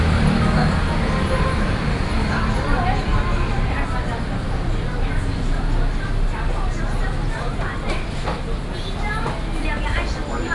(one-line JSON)
{"title": "通化街, Da'an District - walking in the Street", "date": "2015-06-26 20:37:00", "description": "walking in the Street, Traffic noise, Various shops", "latitude": "25.03", "longitude": "121.55", "altitude": "17", "timezone": "Asia/Taipei"}